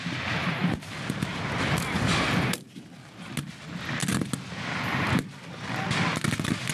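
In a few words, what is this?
musket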